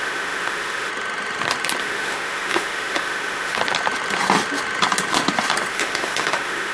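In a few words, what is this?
plastic bag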